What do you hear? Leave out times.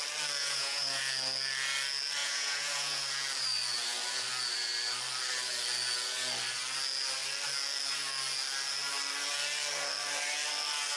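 DeWalt angle grinder running with a sanding disc pressed against a moss-stained wooden board, sanding off the surface. A steady high whine, its pitch wavering slightly as the disc is worked over the wood.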